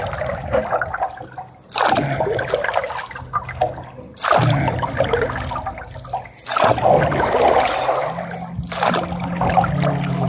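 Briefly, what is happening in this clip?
Paddle strokes from a paddleboard: the blade dipping and pulling through lake water.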